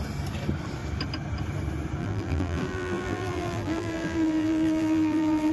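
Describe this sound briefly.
Winch reeling in its cable under load, dragging a dead riding lawnmower with flat tyres toward loading ramps.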